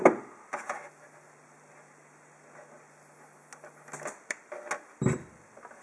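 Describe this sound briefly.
Handling clicks and knocks as a small plastic Bluetooth audio receiver is plugged onto a 3.5 mm jack and set down on a hi-fi stack.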